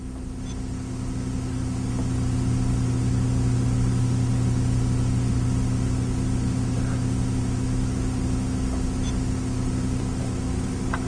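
A steady low hum with a faint hiss, fading in over the first few seconds and then holding level.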